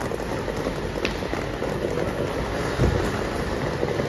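Steady, even background hiss of a railway station concourse heard while walking through it, with a soft low thump about three seconds in.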